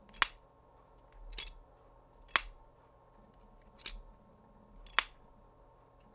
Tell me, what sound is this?
Sound effects > Objects / House appliances
A tiny metal door opening and closing.